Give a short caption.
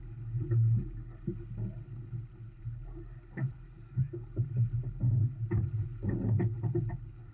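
Sailboat under way upwind: wind buffets the microphone in irregular gusts over the rush of water along the hull.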